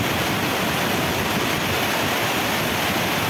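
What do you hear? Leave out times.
Heavy tropical rain falling steadily, a dense even rush.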